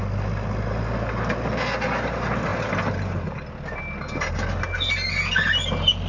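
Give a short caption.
Heavy digger's diesel engine running, its pitch and level rising and falling as it works, with stones clattering as it knocks down a stone wall.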